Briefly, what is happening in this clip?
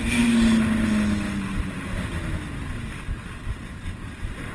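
Wind buffeting a chest-mounted action camera's microphone, with road rumble, while a bicycle is ridden fast.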